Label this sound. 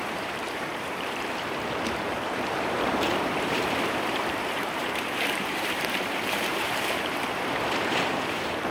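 waves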